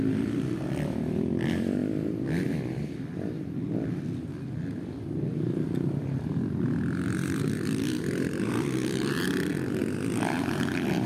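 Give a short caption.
Motocross dirt-bike engines running during a race, a dense steady drone.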